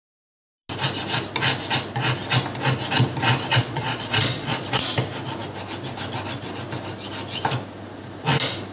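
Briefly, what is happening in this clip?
Kitchen knife scraping and shaving a block of jaggery into crumbs, a fast run of rasping strokes with a couple of brief quieter pauses.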